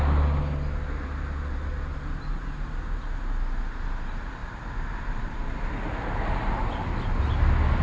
文德路一段, Xinpu Township - birds call and Traffic sound
birds call, Traffic sound, Insects, Cicadas